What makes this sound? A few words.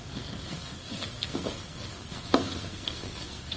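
glass dish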